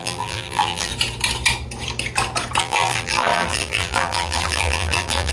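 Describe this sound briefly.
Fork whisking an egg wash of eggs and Greek yogurt in a glass bowl.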